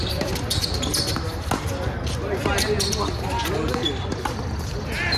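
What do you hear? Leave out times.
Tennis balls struck by racquets and bouncing on a hard court during doubles play: a string of sharp pops.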